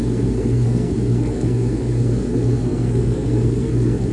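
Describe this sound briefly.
Miller package air conditioner running, heard at an air register: a steady rush of air with a strong, even low hum under it.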